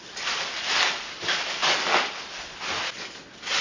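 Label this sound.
plastic wrap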